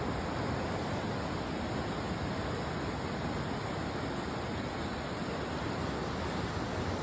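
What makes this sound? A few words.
floodwater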